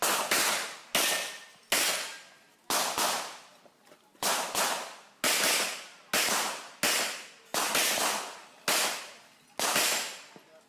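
Pistol shots in an irregular string, about a dozen, mostly one to two a second with a short pause near the middle; each sharp crack is followed by a long echoing decay.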